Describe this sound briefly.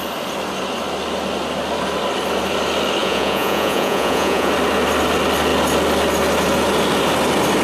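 Indian Railways WDM-3D diesel locomotive with its train of double-decker coaches passing close by on the adjacent track.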